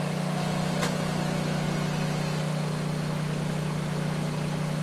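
Engine of a bentonite grout pump running steadily with a low, even hum, as grout is mixed and pumped to backfill a geothermal loop well. A single short click about a second in.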